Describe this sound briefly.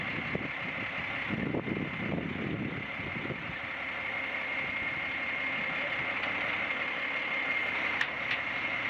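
Caterpillar diesel engine of a 1997 Ford 9500 boom truck running steadily at idle while the crane is worked, with a steady high-pitched whine over the engine sound.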